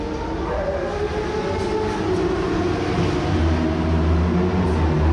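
Suzuki GSX-R1000 inline-four motorcycle engine running, a steady drone with a rush of noise over it, growing a little louder about three seconds in.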